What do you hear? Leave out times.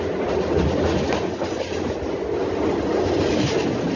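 Freight train cars rolling directly overhead, heard from between the rails: a loud, steady rumble and rattle of steel wheels and car bodies.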